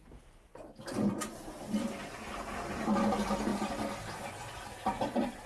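Toilet flushing: rushing water starts about a second in, swells to its loudest midway and slowly tails off, with a few short surges near the end.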